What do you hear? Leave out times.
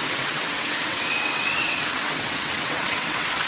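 Rain falling and splashing on hard surfaces, a steady even hiss.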